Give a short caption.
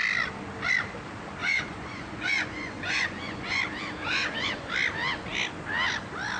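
A bird calling a long series of harsh repeated notes.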